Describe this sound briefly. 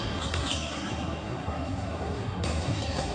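Badminton rackets hitting shuttlecocks in a rally, short sharp hits at irregular intervals, in a large indoor hall, with voices talking in the background.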